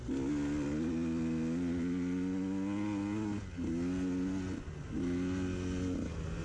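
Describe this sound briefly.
Single-cylinder two-stroke engine of a 2019 KTM 150 XC-W dirt bike with an FMF Turbine Core 2 silencer, ridden while being broken in: it holds steady revs with short dips between gears.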